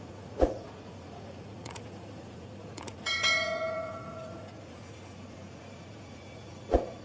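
Steel log-handling gear on a sawmill log carriage: a loud metal clang about halfway through that rings on for a second or so, with a heavy thud about half a second in and another near the end and a few light clicks, over a steady machinery hum.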